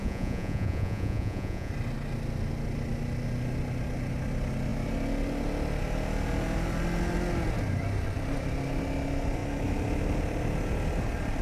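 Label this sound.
motorcycle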